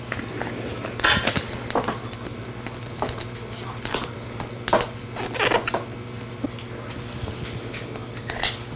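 Duct tape pulled off the roll and torn in several short, separate rips, the loudest about a second in, with crinkling as the tape is handled and pressed down.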